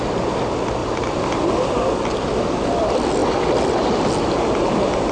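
Steady rushing of fast, churning water below a harbor wall, with a low steady hum beneath it.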